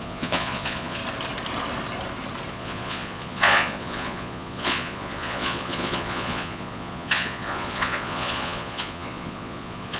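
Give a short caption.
Plastic Lego Technic-style helicopter model being handled: scattered clicks and short rattles of its plastic parts and gear mechanisms.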